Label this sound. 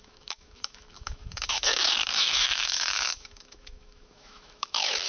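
masking tape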